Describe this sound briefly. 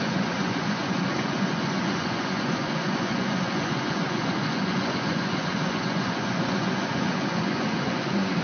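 Street sweeper engine running steadily at idle while its hopper is held raised over a garbage truck.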